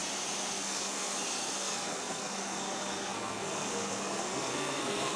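Semboku Rapid Railway electric train moving slowly along a station platform: a steady run of wheel and motor noise. Over the last second a thin whine climbs in pitch and the sound grows louder.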